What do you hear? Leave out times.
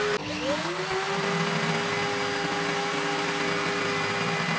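Homemade CNC router's high-speed spindle driving an end mill through an aluminium plate, a steady whine with the grinding chatter of the cut, over the hiss of the minimum-quantity-lubrication air nozzle.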